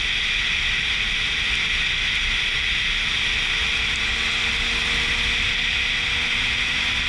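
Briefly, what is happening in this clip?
Steady wind rush over a helmet-mounted camera on a sportbike cruising at road speed.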